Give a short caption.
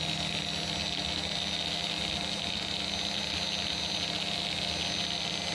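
Handheld high-speed rotary tool running with a steady high whine while its abrasive wheel grinds a steel screw and threaded rod.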